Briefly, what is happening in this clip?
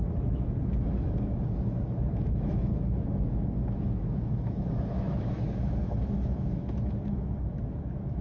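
A car driving along a road, heard from inside: a steady low rumble of engine and tyres on the road.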